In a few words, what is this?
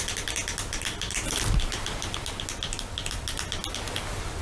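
makeup compact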